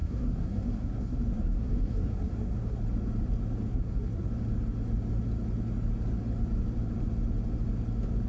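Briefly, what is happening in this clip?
VW T25 camper's swapped-in TDI turbo-diesel engine heard from inside the cab under way.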